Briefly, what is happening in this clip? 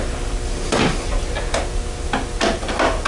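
Irregular clicks, taps and light knocks of a screwdriver and small metal and plastic parts as they are unscrewed and taken off a small two-stroke generator.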